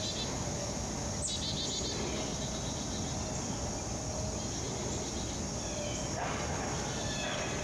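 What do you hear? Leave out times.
Summer outdoor insect chorus.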